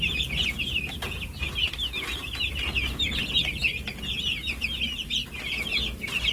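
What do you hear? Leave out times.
A flock of young chickens cheeping without pause, many short high peeps overlapping.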